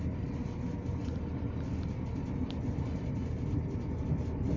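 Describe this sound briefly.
Inside a ScotRail Class 170 Turbostar diesel multiple unit running at speed: a steady low rumble from wheels on the rails and the underfloor diesel engine. A faint steady hum and scattered light clicks sit over it.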